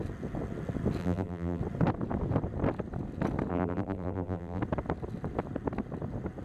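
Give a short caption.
Wind buffeting the microphone on an electric bike ridden at full throttle, close to 30 mph. It is a loud, uneven rush of air that keeps up throughout.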